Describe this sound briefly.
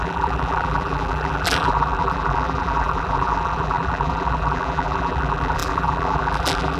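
Steady drone of the glassblowing workshop's furnace burner and blower, with a few sharp metal clinks of the glassblower's tools, three in all.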